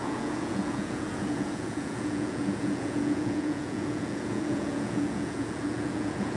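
Steady mechanical rumble with a continuous low hum, holding level throughout.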